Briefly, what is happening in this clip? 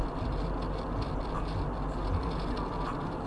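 Steady road and engine noise inside a car's cabin cruising at about 50 km/h, picked up by a dash camera's microphone, with a deep rumble underneath.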